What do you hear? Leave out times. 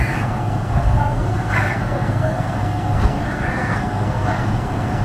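Crows cawing repeatedly over the low, steady running of an approaching EMD WDP-4D diesel locomotive's two-stroke engine, which grows louder as the train nears.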